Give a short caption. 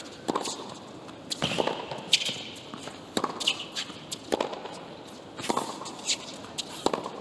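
A long tennis rally on a hard court.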